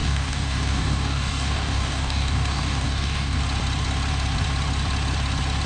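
Porsche Cayman S M97 flat-six engine idling steadily, hot at full operating temperature.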